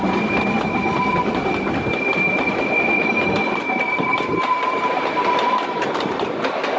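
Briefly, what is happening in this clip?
Narrow-gauge steam train (locomotive 609.76 with coaches) approaching and passing close by: a steady running noise with a held tone.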